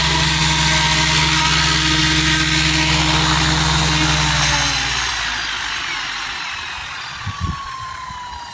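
XL Power 550 RC helicopter spinning down after landing: a steady whirring hum from the rotor head fades away about four and a half to five and a half seconds in. A thin falling whine follows as the blades coast slower.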